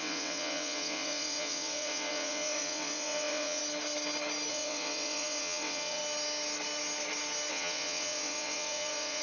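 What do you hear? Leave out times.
CNC milling machine spindle running at a steady pitch while an end mill cuts an aluminium part, with a steady hiss from the mist coolant nozzle.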